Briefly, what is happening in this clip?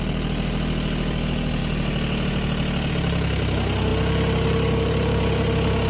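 Mahindra Oja 3140 tractor's diesel engine running steadily under load while pulling a cultivator through the soil.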